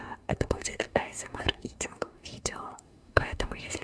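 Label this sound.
whisper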